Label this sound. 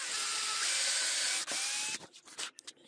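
power drill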